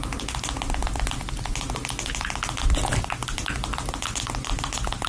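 Rapid, irregular light tapping and clicking on a bronzer compact, many small clicks a second: an ASMR tapping sound.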